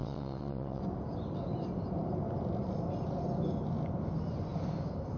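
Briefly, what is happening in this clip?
Steady low rumble with scattered short bird calls over it.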